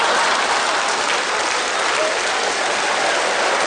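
Large theatre audience applauding and laughing. The applause is loudest at the start and slowly dies away.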